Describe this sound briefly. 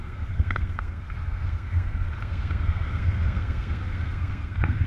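Airflow rushing over the microphone of a paraglider pilot's harness-mounted camera in flight, a steady low rush. A few brief sharp knocks.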